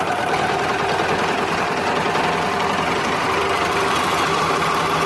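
Juki MO-654DE four-thread overlocker (serger) running steadily at speed, stitching along the edge of a fabric scrap while its blade trims off the raw edge.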